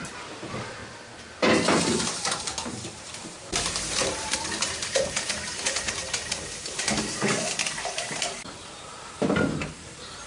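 Water poured from an aluminium jug into a stainless steel teapot, a splashing stream lasting about five seconds. Metal pots clank as they are handled, once before the pour and again near the end.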